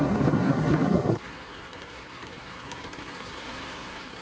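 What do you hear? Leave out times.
Heavy rain in a severe thunderstorm.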